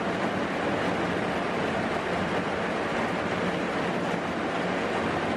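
Heavy rain falling steadily, heard from under a bus shelter.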